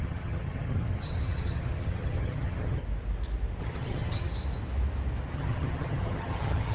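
Outdoor urban ambience: a steady low rumble with a few short, high bird chirps scattered through it.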